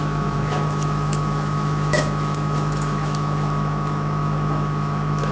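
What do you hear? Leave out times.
Steady machine hum of operating-room equipment, with a few faint clicks of metal surgical instruments as a nostril is sutured.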